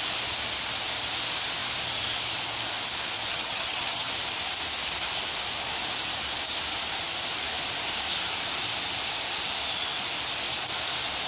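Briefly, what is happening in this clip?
Steady, even hiss, with a faint low hum through roughly the first two-thirds.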